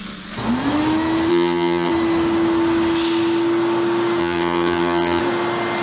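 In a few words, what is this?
vacuum motor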